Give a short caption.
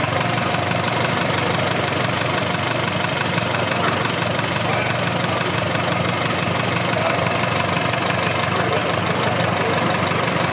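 1943 Allis-Chalmers Model U tractor's four-cylinder engine running steadily at an even, unchanging speed.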